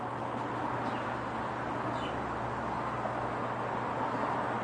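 Steady outdoor background noise, like distant traffic, with a few faint bird chirps about one and two seconds in.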